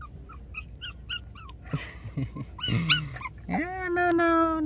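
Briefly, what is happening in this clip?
A puppy whimpering and crying: a string of short high squeaks.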